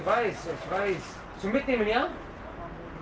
berlin, kottbusser damm: imbiss - the city, the country & me: fried chicken takeaway
strange conversation between staff member and guest
the city, the country & me: november 9, 2012